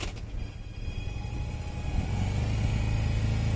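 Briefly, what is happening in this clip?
Harley-Davidson touring motorcycle's V-twin engine running under way, with wind noise.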